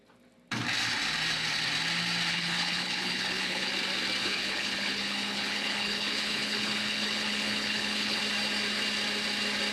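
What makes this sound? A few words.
blender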